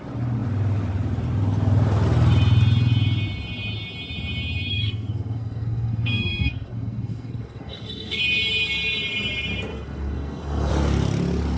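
Motor vehicles running past on a street, with a high-pitched vehicle horn held three times: a long blast, a short one and another long one. Near the end a vehicle passes close with a rising rush of engine and tyre noise.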